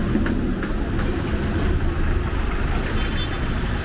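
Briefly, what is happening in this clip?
Busy city-street ambience: car engines running and traffic moving slowly along a narrow street, with people's voices in the background.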